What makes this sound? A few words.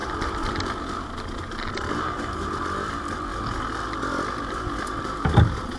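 dirt bike engine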